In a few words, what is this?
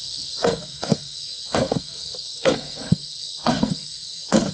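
chopping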